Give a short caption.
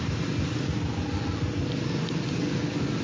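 Steady low rumble of motor-vehicle noise, with a few faint, scattered clicks.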